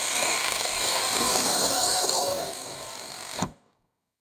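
Cordless electric ratchet spinning a socket on an extension to run down and tighten a rear brake caliper bolt. It runs without a break for about three and a half seconds, drops in level after about two and a half seconds as the bolt seats, then cuts off.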